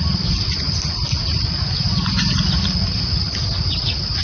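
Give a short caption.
Insects droning steadily in two continuous high tones.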